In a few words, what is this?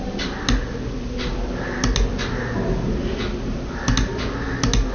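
computer keyboard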